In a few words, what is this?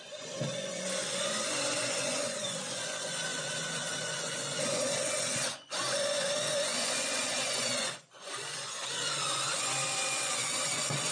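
power tool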